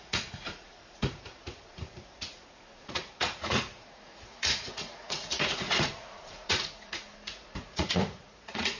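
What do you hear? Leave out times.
Carrion crow's beak and claws tapping and scratching on a shallow plastic tray, irregular sharp clicks, with a couple of denser bursts of rustling as it makes bathing motions in the nearly empty, wet tray.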